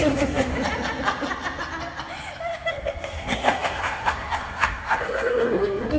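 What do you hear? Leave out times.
A person laughing: a drawn-out cackle falling in pitch.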